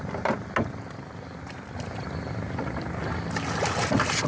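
Yellow patin catfish splashing and thrashing at the water's surface beside a small boat as it is landed. A few sharp knocks come in the first second, and the splashing builds near the end with one loud slap about four seconds in.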